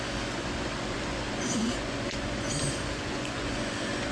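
Two sharp clicks of small tools or wooden parts being handled during model-boat planking, one about halfway through and one near the end, over a steady low hum.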